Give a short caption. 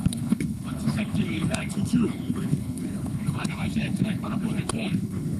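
Players' voices calling out, unintelligible, over a steady low rumble.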